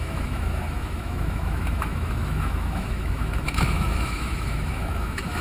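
Dive boat's engine running with a steady low rumble, wind on the microphone and water sloshing around the hull. A few short, sharp noises cut through, the loudest about four seconds in, as divers drop into the water.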